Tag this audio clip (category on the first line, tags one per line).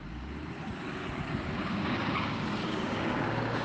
Soundscapes > Urban
city
tyres
driving